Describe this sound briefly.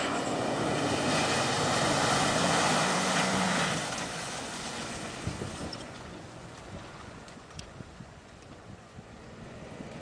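Jeep Cherokee 4x4 engine revving as it drives through a shallow pond, its wheels sending up loud splashing water.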